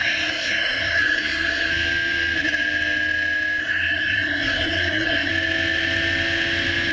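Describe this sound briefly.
Radical SR3 1500 race car's motorcycle-based 1.5-litre four-cylinder engine at full throttle near 10,000 rpm, heard from the cockpit.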